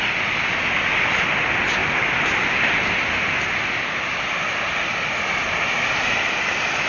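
Ocean surf breaking and washing up a sandy beach: a steady rush of waves.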